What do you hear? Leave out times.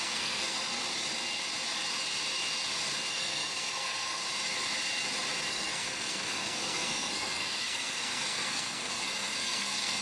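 Boeing 777's twin jet engines running steadily at low taxi power as the airliner turns onto the runway and lines up, with an even rush and a thin steady high whine over it.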